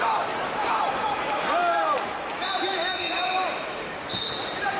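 Crowd and coaches shouting over one another in a large, echoing gymnasium during a wrestling bout. A whistle sounds for about a second midway and again briefly near the end.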